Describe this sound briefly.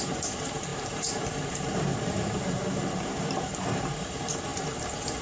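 Thin stream of water running steadily from a kitchen tap into a sink, with frequent irregular small splashing ticks as a cat laps from the stream.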